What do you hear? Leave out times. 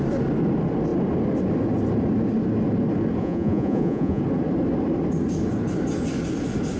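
Sendai Subway Tozai Line 2000-series linear-motor train running through a tunnel, a steady loud rumble.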